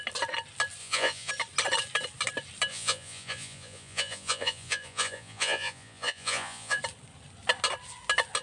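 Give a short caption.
A metal ladle stirring in an aluminium cooking pot of broth, scraping and clinking irregularly against the pot's sides with a light metallic ring.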